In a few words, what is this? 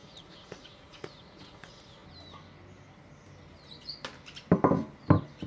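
cooking pot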